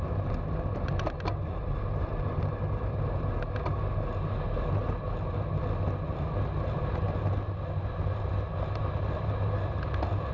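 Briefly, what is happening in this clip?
Wind rushing over the microphone and bicycle tyres rolling on asphalt during a fast downhill descent at about 30 to 50 mph: a loud, steady rumble with a hiss on top.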